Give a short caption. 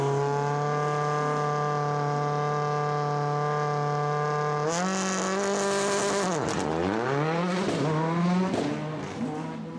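Rally car engine held at steady high revs.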